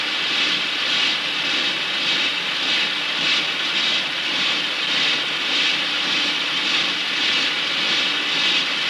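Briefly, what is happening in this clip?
An old man coughs a few times.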